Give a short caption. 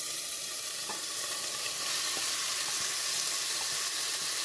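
Cubed beef and chopped onion sizzling in hot oil in a stainless steel pot while being stirred with a spatula. After a few light clicks and one sharp knock.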